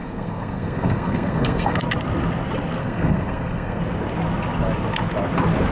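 Wind buffeting the microphone over the low, steady rumble of an idling outboard-powered boat and sea water against the hull, with a few short sharp clicks about two and five seconds in.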